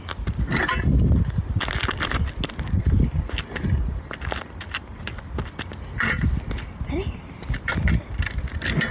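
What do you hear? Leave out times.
Stunt scooter clattering on asphalt: a run of sharp, irregular knocks and clacks from the deck and wheels hitting the ground, with low rumbling between them.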